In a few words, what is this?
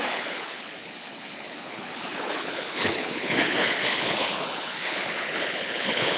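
sea waves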